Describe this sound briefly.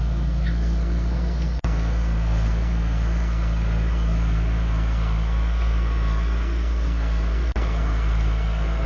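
A heavy engine running steadily at an even speed.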